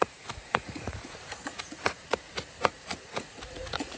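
A hand-held stone pounding garlic cloves in a plastic bag against a rock, crushing them: quick, sharp knocks, about four a second.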